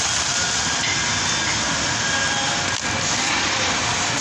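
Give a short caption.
Steady background noise with a few light clicks and rustles as a new spark plug and its cardboard box are handled over a plastic bag.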